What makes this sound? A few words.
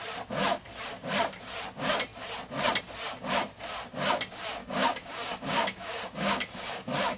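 handsaw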